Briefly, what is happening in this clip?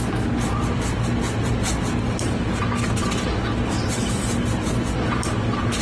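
Mop brush with no water swishing back and forth over a canvas panel through wet acrylic paint.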